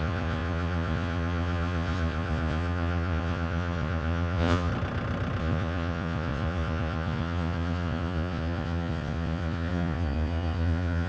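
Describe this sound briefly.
Kubota M6040 SU tractor's diesel engine running steadily.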